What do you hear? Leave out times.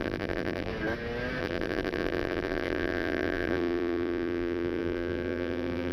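Kawasaki Ninja RR two-stroke engine, with a ported cylinder, a PWK 30 carburettor and an ABRT exhaust, pulling under load.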